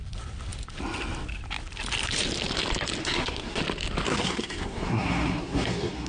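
Beach pebbles crunching and clattering, mixed with sharp metallic clicks of pliers and hooks as a metal jig is worked out of a caught flounder's mouth; the crunching and clicking grow louder and busier from about two seconds in.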